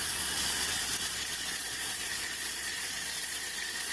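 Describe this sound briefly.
A Dremel-type rotary tool fitted with a homemade cutting disc, cut from a used angle-grinder disc. A few light clicks come first while the disc is mounted.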